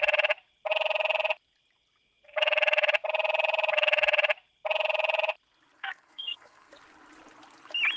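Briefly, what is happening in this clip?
Croaking animal calls.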